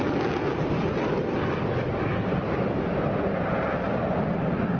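Jet engine noise of an F-14 Tomcat fighter flying past: a steady rushing sound whose pitch slowly drops and dulls as the jet goes by.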